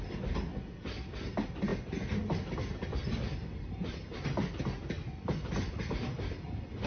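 Freight train of container wagons passing: a steady low rumble with irregular clacks of the wagon wheels over the rail joints.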